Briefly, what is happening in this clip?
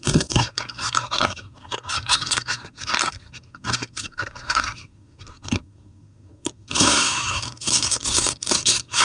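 Shiny metallic gift wrap being crinkled and torn off small gift boxes by hand, in irregular bursts of crackling and tearing with short pauses between.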